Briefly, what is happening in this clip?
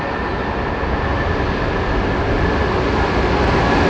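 A V/Line N-class diesel-electric locomotive approaching with a passenger train.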